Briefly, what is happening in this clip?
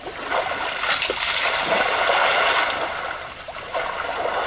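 African bush elephants splashing and sloshing as they roll and wallow in a shallow waterhole: irregular swells of churning water.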